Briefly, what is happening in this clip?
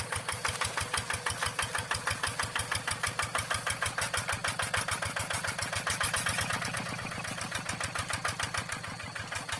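Single-cylinder diesel engine of a G1000 two-wheel hand tractor running with a steady, rapid chugging beat while it drives its cage wheels through the paddy.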